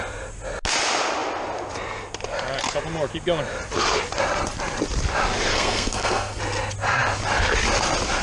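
A single gunshot about half a second in, loud and sharp. It is followed by quieter rustling movement and breathing.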